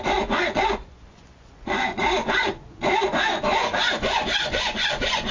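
Hacksaw cutting a wedge slot into the end of a wooden hammer handle held in a vice: quick back-and-forth strokes. It stops for about a second near the start and briefly again about three seconds in.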